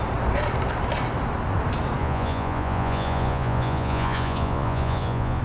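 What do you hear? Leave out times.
Hammer tapping and chipping at a porcelain sink, with scattered sharp knocks and porcelain shards clinking and breaking off, over a steady background noise.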